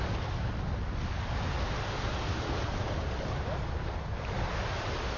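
Steady wind rushing over the microphone, mixed with sea water washing and lapping.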